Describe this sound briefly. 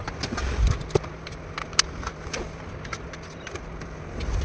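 Hands unpacking a couriered electric-auto charger and opening its casing.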